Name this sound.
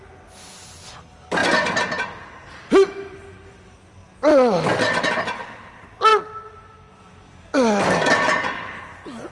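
weightlifter grunt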